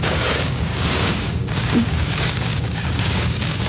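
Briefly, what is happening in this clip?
Tissue paper and soft baby clothes rustling and crinkling as they are unwrapped and handled.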